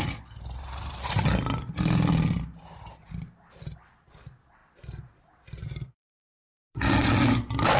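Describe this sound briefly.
A lion's roaring bout: a series of loud roars that taper into shorter, quieter grunts.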